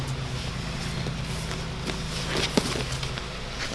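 Two grapplers scuffling and shifting their weight on a foam mat, with scattered soft knocks and one sharper thump about two and a half seconds in, over a steady low room hum.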